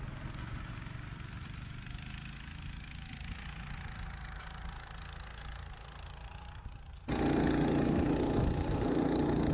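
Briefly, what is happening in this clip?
Husky mini snowmobile's four-stroke engine running steadily.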